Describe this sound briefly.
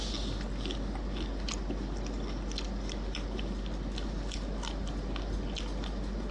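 Biting into and chewing a Magnum cookies and cream ice cream bar.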